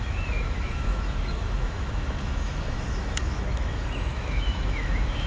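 Steady low outdoor rumble with a few faint short chirps, and one sharp click about three and a half seconds in.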